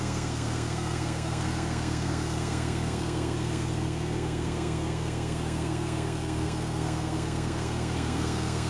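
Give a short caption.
John Deere 5310 tractor's three-cylinder diesel engine running steadily under load at full output, driving a rotavator that churns banana plant residue into the soil.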